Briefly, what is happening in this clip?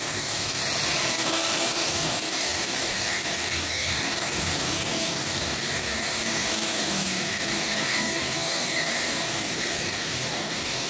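Electric rotary car polisher running steadily while its spinning pad buffs polish into a car's painted fender. It is a steady motor whine over an even hiss.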